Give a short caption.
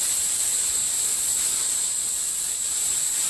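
Steady high-pitched insect drone.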